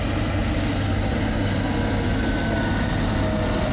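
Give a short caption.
Farm machinery at work during a silage harvest. A tractor drives up first, and its engine noise rises as it nears.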